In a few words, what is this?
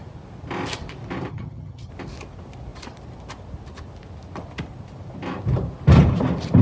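ATV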